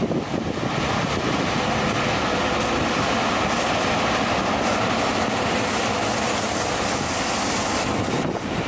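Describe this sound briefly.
SEPTA Silverliner IV electric commuter train rolling past, a steady rush of wheels and running gear.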